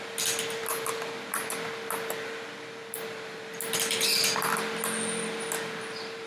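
Scattered clicks of a computer mouse and keyboard, irregularly spaced, over a steady faint hum.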